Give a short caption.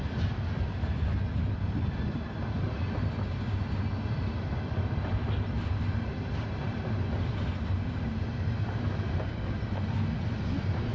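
Loaded or empty CSX open-top hopper cars of a freight train rolling steadily past: a continuous low rumble of steel wheels on rail, with occasional clacks at the rail joints.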